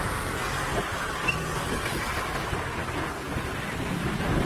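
Motorcycle riding on a wet road: engine running and tyres hissing on the wet surface, with steady rushing noise from the ride.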